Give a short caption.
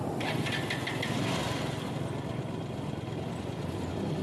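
Motorcycle engine running.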